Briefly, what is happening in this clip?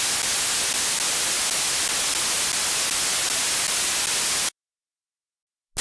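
Steady FM receiver static from a software-defined radio demodulating wideband FM: a plain hiss, stronger in the highs, with no station audio coming through, the fault the owner cannot work out.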